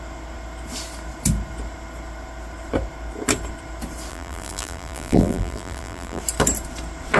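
Scattered small metallic clicks and taps as a spring bar tool works the spring bar of a steel deployant clasp at the strap end, the loudest about four and a half seconds in, with a short cluster near the end.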